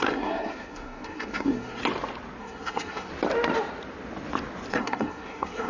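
Tennis ball struck by racquets in a baseline rally on a clay court: four sharp hits about a second and a half apart.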